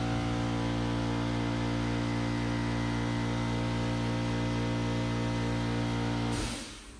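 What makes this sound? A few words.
air blow gun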